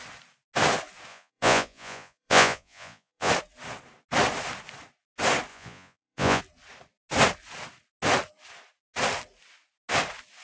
Footsteps Sand 3
Boots, Dirt, effect, Foley, Footstep, Footsteps, Grass, Ground, Leather, Microphone, NTG4, Paper, Path, Pathway, Rode, Rubber, Run, Running, Shoes, sound, Stroll, Strolling, Studio, Styrofoam, Tape, Walk, Walking